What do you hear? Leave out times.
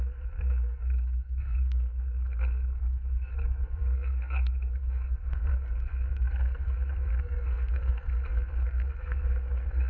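Mountain bike rolling fast over a wet, muddy trail: a continuous heavy rumble of wind buffeting the camera microphone over tyre noise through mud and puddles, with scattered short clicks and rattles.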